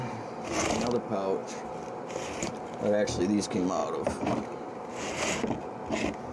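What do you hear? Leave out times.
Small items being handled and packed on a wooden workbench: scraping, rubbing and a string of short knocks as metal tins are set down and the kit is pushed into a nylon pouch.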